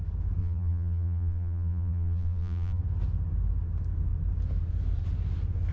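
Class 221 Super Voyager's underfloor diesel engine idling with the train standing, a steady low rumble heard inside the passenger saloon.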